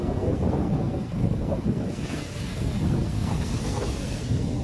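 Ocean surf breaking on a sandy beach, with strong wind buffeting the microphone throughout; a louder hiss rises and fades in the middle.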